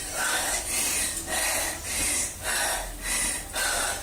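A woman breathing hard in short, faint huffs, about two a second, in rhythm with repeated punches during intense exercise.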